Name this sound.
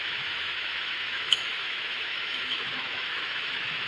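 wire handling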